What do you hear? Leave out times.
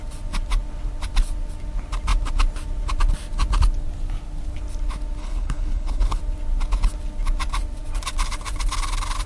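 Pencil scratching on drawing paper, in many short quick strokes and longer unbroken stretches of strokes.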